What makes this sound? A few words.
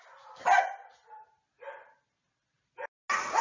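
dog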